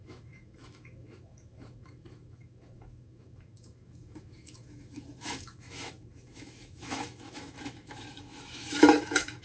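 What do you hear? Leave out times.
A person chewing Pringles Scorchin' cheddar potato crisps: irregular crunches.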